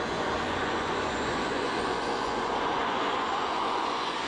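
Miniature turbine engine of a BVM BobCat RC jet running as the jet taxis on the runway. It makes a loud, steady rushing hiss with a faint high whine that glides in pitch.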